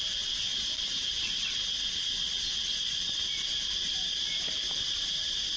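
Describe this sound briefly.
Steady, high-pitched chorus of insects droning without a break, with a few faint clicks.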